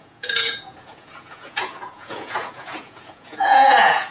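Ice cubes being gathered and dropped into a tall glass: a short rattle, then scattered clicks and clinks. A louder, brief pitched sound comes about four seconds in.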